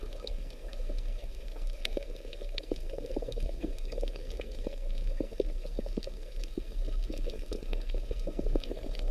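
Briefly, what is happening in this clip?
Muffled underwater water noise heard by a submerged camera.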